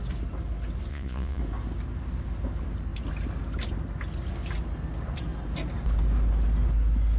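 Low rumble of wind on the microphone with scattered light clicks and drips of water; the rumble gets louder about six seconds in.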